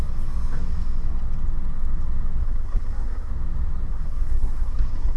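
Steady low rumble of background noise from the recording, with a faint steady hum above it.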